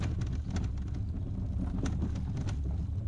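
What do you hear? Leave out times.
Plastic hull of a Feelfree Lure 13.5 fishing kayak scraping down a grooved concrete launch ramp into the water.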